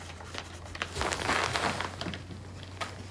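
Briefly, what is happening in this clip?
Irregular light metallic clicks and taps of a wrench working the negative terminal clamp of a car battery.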